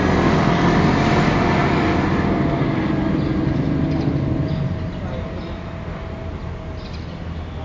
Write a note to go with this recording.
In the temple square, Birds singing, Traffic Sound, Zoom H2n MS+XY